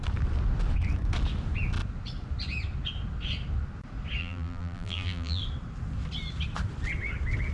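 Small birds chirping in the shrubs: many short, separate calls, with a short run of repeated notes near the end, over a low rumble and a few soft footsteps on a dirt trail.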